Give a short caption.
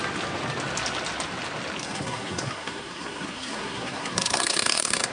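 Steady rain-like hiss with scattered light ticks.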